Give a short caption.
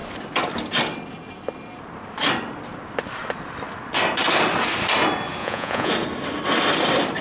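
Camp gear being handled: a scattered series of sharp knocks and clicks as a plastic folding crate is set down and the heater is handled.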